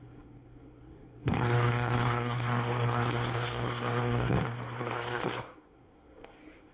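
Arc welder laying a bead on a broken steel power-seat bracket: the arc crackles and hisses over a steady hum for about four seconds, starting suddenly one and a half seconds in and cutting off sharply.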